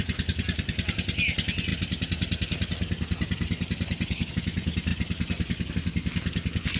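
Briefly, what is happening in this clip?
Belarus 510 tractor's diesel engine idling steadily, an even rapid beat that holds the same pace and level throughout.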